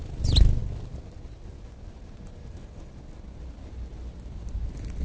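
A flock of Eurasian tree sparrows pecking and foraging in scattered seed: a steady patter of many tiny high clicks and rustles. A brief, louder rush of sound comes about half a second in, and a smaller one near the end.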